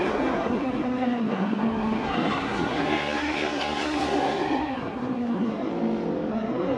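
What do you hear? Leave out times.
Japanese auto race motorcycles' 600 cc twin-cylinder engines running hard as they lap an asphalt oval. The engine note rises and falls in pitch again and again as bikes accelerate, corner and pass by.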